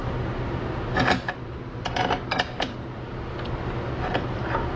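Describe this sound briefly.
Steel rear axle of a Honda 400EX ATV being slid back through its freshly greased bearing carrier and sprocket hub.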